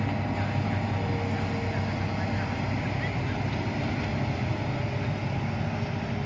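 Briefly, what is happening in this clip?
Hitachi hydraulic excavator's diesel engine running steadily as a low, even hum, with workers' voices faint in the background.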